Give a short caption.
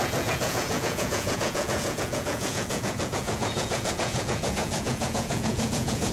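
Long steam-hauled coal train rolling past close by. Its wagon wheels click rapidly and steadily over the rail joints, mixed with the working exhaust of the steam locomotives.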